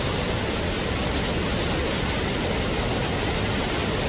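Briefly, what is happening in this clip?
Waterfall rushing: a steady, even wash of falling water.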